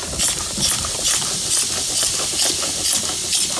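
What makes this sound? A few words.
spray bottle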